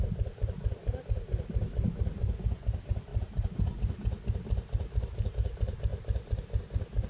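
An engine idling, heard as a steady, rapid low pulsing of several beats a second.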